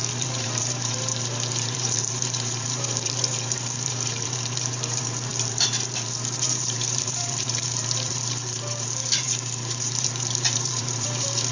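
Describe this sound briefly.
Egg roll deep-frying in a saucepan of hot vegetable oil: a steady sizzling hiss with scattered crackles, over a steady low hum.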